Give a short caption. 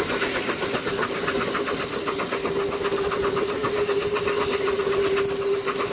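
Steam train running: a steady hiss with a fast, even beat.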